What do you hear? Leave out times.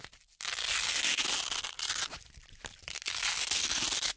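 Wide tan hook-and-loop (Velcro) strips being peeled apart by hand.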